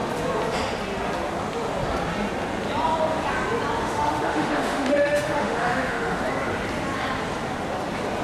Hoog-Catharijne CS en Leidseveer, Utrecht, Niederlande - entrance "hello city"
the entrance of the shopping mall build in the 1970ies from the main station, recorded next to a plant